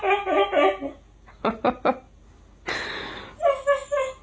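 A person laughing and a husky copying the laugh with pulsed, yodel-like vocal bursts, heard in two bouts, one at the start and one near the end. Three sharp clicks fall in between.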